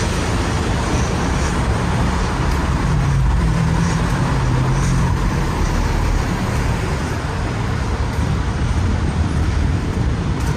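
Road traffic on a town street: a steady rumble of passing vehicles, with one vehicle passing close about three and a half seconds in, when the sound swells and then eases.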